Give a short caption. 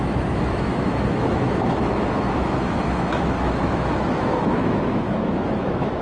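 NIR 3000 Class diesel multiple unit pulling away, its running noise slowly fading as it recedes, with sharp wheel clicks over the track.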